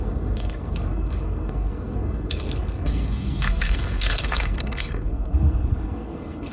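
Aerosol spray paint can hissing in short bursts as strokes are sprayed onto a wall, the bursts coming thickest and loudest about halfway through.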